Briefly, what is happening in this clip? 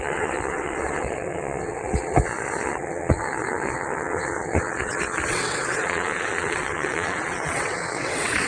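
Steady wind rushing over a phone's microphone, with a few light knocks from the phone being handled.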